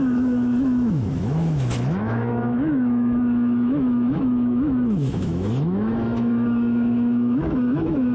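ProWatercraft ProForce 3.0 stand-up jet ski engine running hard at high revs, held steady with quick blips, then dropping sharply and climbing back twice as the throttle is eased through turns. Water spray rushes off the hull in short bursts.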